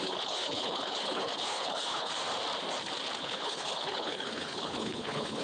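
Yamaha jet ski running at speed across a lake: a steady rushing of engine, water spray and wind on the microphone, with no separate engine note standing out.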